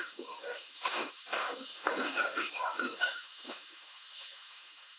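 Vegetables being stirred and fried in a non-stick kadhai with the spices just added: repeated scraping strokes over a steady sizzle. The stirring thins out after about three seconds, leaving mostly the sizzle.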